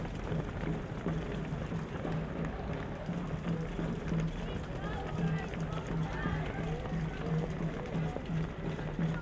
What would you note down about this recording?
runners on kottbuser damm, berlin